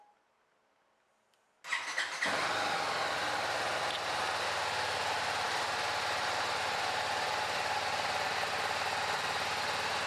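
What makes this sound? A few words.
motorcycle engine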